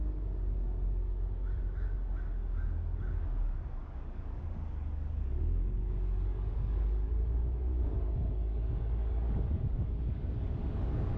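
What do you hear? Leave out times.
Car driving on city streets, heard from its own body-mounted camera: a steady low engine and road rumble whose engine note rises and falls as the car pulls away and climbs, with wind on the microphone and a few swells of louder noise.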